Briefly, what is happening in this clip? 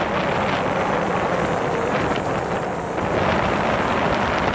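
Motorcycle engine running while riding at road speed, with heavy wind noise buffeting the microphone. The engine note rises and falls through the bends.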